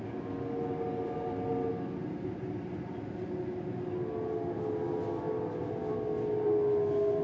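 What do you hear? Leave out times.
Inside a Class 385 electric multiple unit on the move: a steady rumble of wheels on rail under the whine of the traction motors, whose tones drift in pitch as the train runs into a station and slows.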